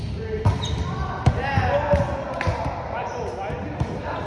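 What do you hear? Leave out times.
Volleyball players' voices calling and talking, echoing in a large gym, with scattered sharp knocks and thuds from the ball being hit and landing on the hardwood court.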